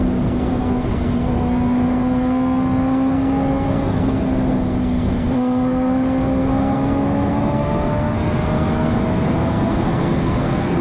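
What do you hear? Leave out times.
Honda CBR650F's inline-four engine running at highway speed, its pitch slowly rising and falling with the throttle, over a steady rush of wind.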